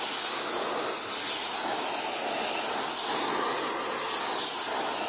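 Oxy-acetylene torch with a rosebud heating tip, its flame hissing steadily as it preheats a cast iron piece before welding.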